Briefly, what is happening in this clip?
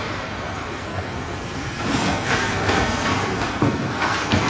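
Ice hockey play on a rink: a hiss of skates on the ice.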